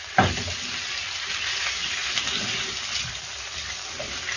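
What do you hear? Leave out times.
Chicken pieces sizzling steadily in oil and tikka masala spice paste in a non-stick frying pan, with a silicone spatula now and then knocking and scraping against the pan as they are stirred.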